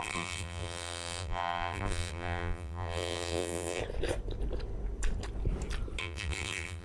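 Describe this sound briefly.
Close-up eating of instant noodles: chewing, with short bursts of mouth noise, while a fork and spoon clink and scrape on a stainless steel plate in sharp clicks throughout.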